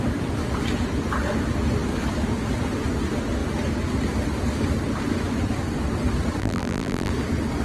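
Steady rushing splash of water from an outdoor wall fountain.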